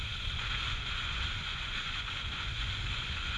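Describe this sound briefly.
Motorcycle cruising at road speed: heavy wind buffeting on the microphone over the steady running of its engine.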